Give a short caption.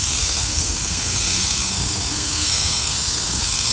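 Aerosol can of Meguiar's headlight clear coating spraying in a continuous hiss as the final of three coats goes onto a sanded headlight lens.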